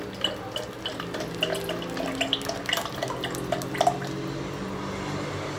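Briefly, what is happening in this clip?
Cooking oil poured from a bottle into a plastic measuring cup, glugging and trickling as a string of small drip-like pops, over a faint low hum.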